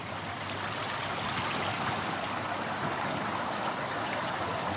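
Steady rushing noise like running water, growing a little louder over the first couple of seconds and then holding even.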